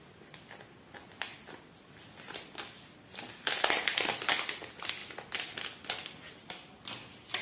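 Clear plastic protective sleeve crinkling as it is slid off a smartphone, with scattered light clicks and taps of handling. The crinkling is thickest and loudest about three and a half seconds in, then thins out into separate crackles.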